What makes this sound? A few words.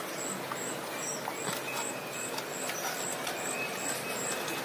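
insect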